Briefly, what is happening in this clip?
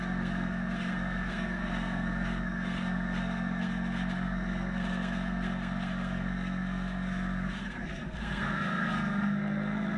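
BMW R1200 boxer-twin motorcycle engine running under way: a steady cruising note.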